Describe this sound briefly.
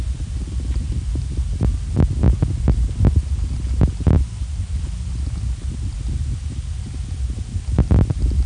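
A car rolling slowly over a rough gravel road: a steady low rumble from the tyres and running gear.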